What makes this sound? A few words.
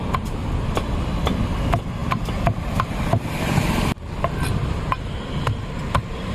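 knife chopping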